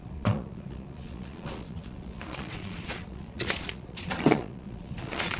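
Rustling and a few short light knocks of packing up: a backpack handled, a plastic water bottle and a laptop picked up off a wooden ledge.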